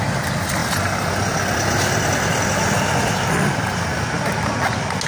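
Small motorcycle engine idling steadily through an aftermarket (unauthorized) muffler, a low, even pulsing exhaust note, with a slight swell about halfway through.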